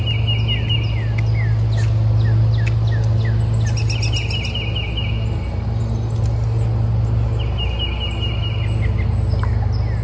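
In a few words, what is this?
bird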